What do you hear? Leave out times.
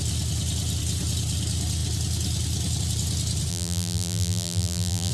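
Race car engine idling steadily: a loud, unchanging low rumble with a hiss on top.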